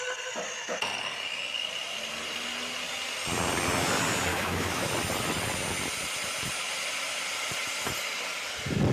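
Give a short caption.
Aluminium-cutting mitre saw's motor running in spells.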